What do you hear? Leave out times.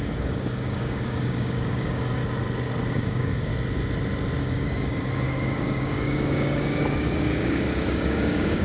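Royal Enfield Continental GT motorcycle engine running at a steady low cruising speed, with wind and road noise.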